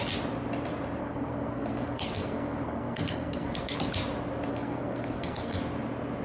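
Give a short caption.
Computer keyboard keystrokes and mouse clicks in short irregular clusters, over a faint steady low hum.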